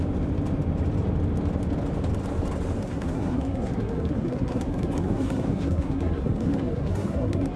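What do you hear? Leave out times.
A motorhome being driven, heard from inside the cab: a steady drone of engine and tyre noise, with occasional light rattles.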